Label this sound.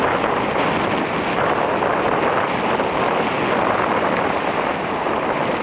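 wind noise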